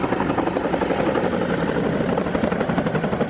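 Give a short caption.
Military helicopter in flight, heard from inside the cabin: a loud, steady rotor and engine noise with a fast, even flutter.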